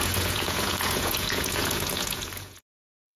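Chicken momos frying in shallow oil in a pan: a steady sizzle with scattered sharp pops, fading and then cutting off a little after two and a half seconds in.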